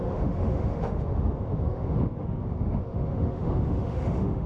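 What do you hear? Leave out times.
Steady vehicle running noise and wind rush from a 4x4 driving at speed on a paved highway, picked up by a camera mounted outside on the roof.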